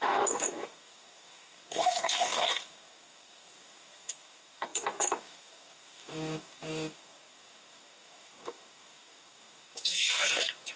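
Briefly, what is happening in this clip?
A run of separate clinks and clatters as glassware and a stainless steel cocktail shaker tin are handled and set down on a wooden counter.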